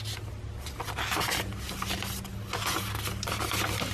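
Paper pages of a thick handmade hardcover junk journal, many of them tea-dyed, being turned and handled: soft rustles and light paper flicks at irregular moments, over a faint steady low hum.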